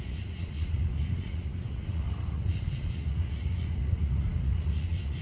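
Crickets chirping steadily as a night insect chorus, a thin high trill, over a steady low rumble.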